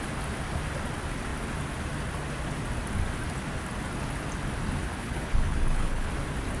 Unnamed Road, Malton, UK - passing thunderstorm ... passing geese ...
passing thunderstorm ... passing geese ... Olympus LS 12 integral mics ... balanced on window frame ... pink-footed geese very distant at 02.40 - 04.20 ... passing traffic etc ...